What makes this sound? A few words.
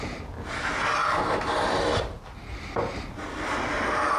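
hand plane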